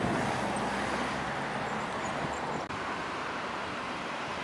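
Road traffic on a city street. In the first second or so a car passes close, with a low engine note, followed by steady traffic noise and a brief break about three seconds in.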